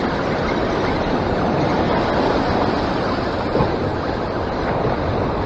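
Ocean surf washing against shoreline rocks, mixed with wind on the microphone: a steady rushing noise, with one brief knock about three and a half seconds in.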